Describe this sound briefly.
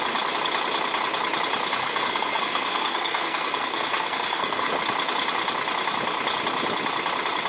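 KamAZ truck's diesel engine idling steadily.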